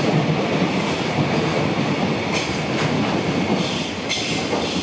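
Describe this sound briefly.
Container wagons of a freight train rolling past with a steady rumble, the wheels clacking over the rail joints.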